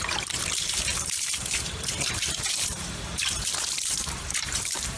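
Water splashing as it is scooped from a plastic bucket and poured onto raw clay in a pit, wetting it to prepare it for pottery. The splashes come irregularly, several short strokes a second apart.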